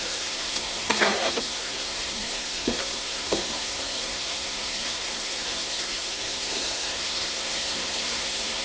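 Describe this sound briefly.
Steady hiss of heavy rain, with a few scattered knocks and clatters from a room being cleaned.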